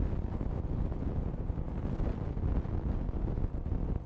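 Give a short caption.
Cruiser motorcycle's engine running while riding at steady road speed.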